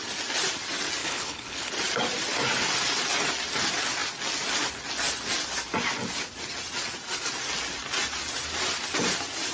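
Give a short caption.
Clear plastic bag crinkling and rustling as it is pulled open and the item inside is worked out, with many sharp crackles.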